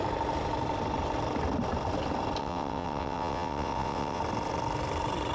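Aerator motor running with a steady hum. One short knock comes a little under two seconds in.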